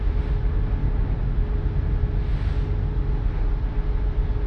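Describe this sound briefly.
Steady hum and rumble of a passenger ferry under way, with wind buffeting the microphone on the open deck.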